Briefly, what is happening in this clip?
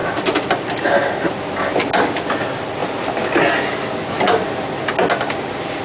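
A screwdriver levering and tapping against the mounting-ring lugs of a Badger 1 garbage disposal to twist the stuck unit loose.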